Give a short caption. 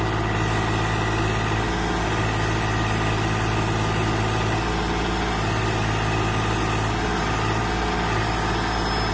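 Kubota compact tractor's diesel engine running steadily while its backhoe digs, with small changes in its note now and then.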